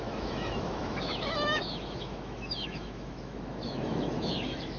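Seaside ambience: a steady wash of surf and wind with birds calling over it. Short chirps come throughout, and one longer call with a clear pitch comes about one and a half seconds in.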